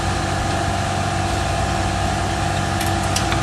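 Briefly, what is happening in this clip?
Steady machine hum in the background.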